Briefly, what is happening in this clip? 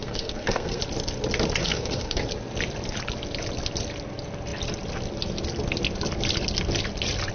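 Handheld shower sprayer rinsing a wet dog's coat, water running, splashing and dripping into a stainless-steel tub.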